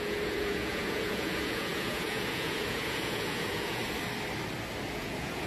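Steady noise of vehicles on a jammed road: idling truck engines and slow traffic, an even hum with no breaks.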